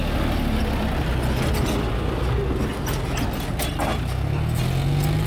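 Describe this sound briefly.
Farm tractor's diesel engine running steadily as it hauls a trailer loaded with soil over rough dirt.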